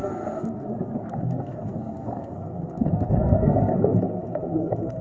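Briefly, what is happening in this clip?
Scuba diver breathing through a regulator, heard underwater.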